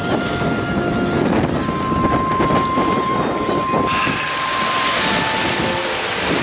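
Wind blowing hard across the camera microphone, a loud steady rush with a few faint held tones over it; the hiss turns brighter about halfway through.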